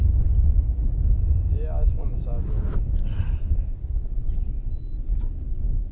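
Wind buffeting the microphone as a steady low rumble, with a faint voice briefly around the middle.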